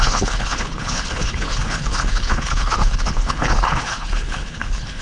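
Merida eONE SIXTY 900E electric mountain bike rattling and knocking as it rides fast over a rough, leaf-covered dirt trail, with tyre noise and a steady wind rumble on the bike-mounted camera's microphone.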